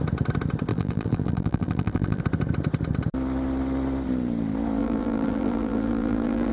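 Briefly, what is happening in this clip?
Yamaha WR125's single-cylinder four-stroke engine with an Akrapovic exhaust, heard while riding.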